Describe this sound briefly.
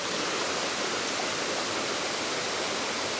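Steady rush of a waterfall.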